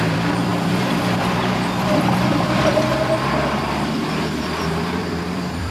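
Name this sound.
engine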